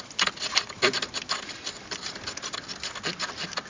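Primary clutch puller being threaded into the primary clutch of a Can-Am ATV with a hand tool: a run of light, irregular metal clicks and small scrapes, several a second.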